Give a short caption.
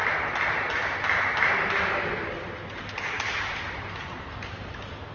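Table tennis ball bouncing between points, over the general noise of a sports hall.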